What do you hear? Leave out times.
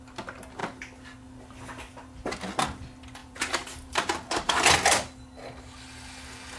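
Scattered plastic clicks, snaps and knocks from hands fitting the front cover onto a Sony VCR.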